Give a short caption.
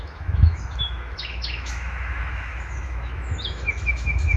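Small birds chirping and calling in quick repeated notes over a steady low outdoor rumble, with a few dull thumps.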